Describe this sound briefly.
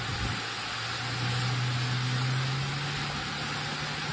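Muddy flash-flood water rushing down a desert wash, a steady noise of running water.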